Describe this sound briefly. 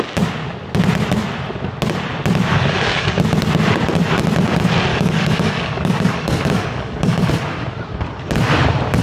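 Aerial fireworks display: shells bursting in a rapid, near-continuous string of sharp bangs.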